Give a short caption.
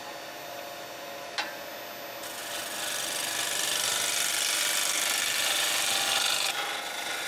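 A turning tool cutting golden cypress spinning on a Record Power Coronet Herald wood lathe: a hissing, rasping peel of shavings in several long passes over the lathe's steady motor hum.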